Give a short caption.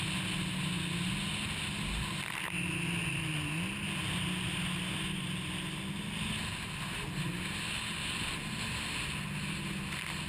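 Jet ski engine running at speed, its pitch rising and falling with the throttle over the waves, with several sudden bursts of water spray crashing over the ski.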